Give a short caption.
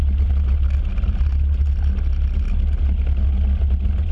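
Microlight trike's engine and pusher propeller running at taxi power, a steady low drone. The engine is running rough and missing, which the owner says it does at everything but full throttle.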